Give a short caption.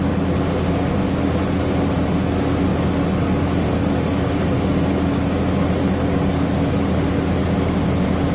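Vögele asphalt paver's diesel engine running steadily at close range: a constant low engine drone with a steady hum in it and no change in speed.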